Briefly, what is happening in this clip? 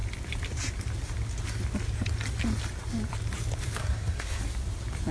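Three-week-old rough collie puppies at play.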